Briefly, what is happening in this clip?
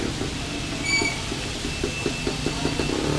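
Street traffic: motor vehicle engines running past.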